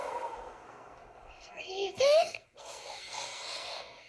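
Two people breathing slowly and audibly in a calming breathing exercise: a long exhale blown out through the mouth, then, after a few spoken words, a long breath drawn in through the nose.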